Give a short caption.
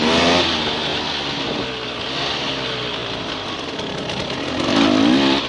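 Off-road motorcycle engine heard from on the bike, revving up and dropping back again and again as the throttle is worked along the trail. A few sharp knocks cut through it.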